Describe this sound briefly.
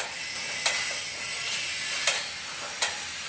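Hand-cranked cable winch raising a steel telescopic tower mast, with irregular metallic clicks and knocks from the winch and the sliding mast sections over a steady hiss.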